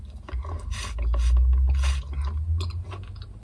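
Mouth sounds of someone drinking an icy slushie through a straw: slurps, chewing on the slush and swallowing, with a few short noisy bursts between about a half and one and a half seconds in. A steady low hum runs underneath.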